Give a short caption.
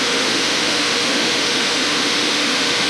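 Boeing 747-400 air-driven hydraulic pumps running hard on ground pneumatic air during a landing gear swing test, a loud steady rush with a faint steady hum.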